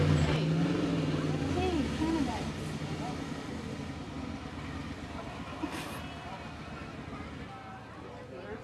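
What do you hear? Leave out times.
A mud truck's engine revving hard at full throttle as it drives through a mud bog pit.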